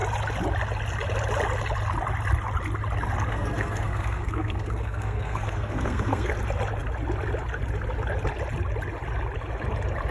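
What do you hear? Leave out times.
Water rushing and trickling steadily along a sailboat's hull and past its stern while it sails in light wind, with wind fluttering on the microphone.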